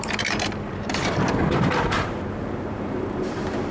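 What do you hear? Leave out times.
Drink vending machine humming steadily, with clicks and knocks as it is worked.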